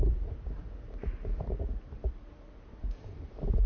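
A sudden low thump at the start, followed by uneven low rumbling with a few faint knocks, and another low rumble near the end.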